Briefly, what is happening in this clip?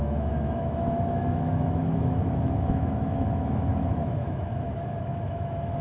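Inside a Neoplan AN459 articulated diesel bus on the move, its Caterpillar C9 ACERT inline-six running with a steady whine over the rumble.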